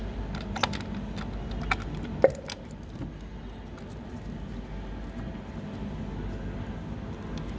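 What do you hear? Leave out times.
Scattered sharp clicks and taps of plastic and metal as gloved hands unclip an ignition coil's connector and work the coil free.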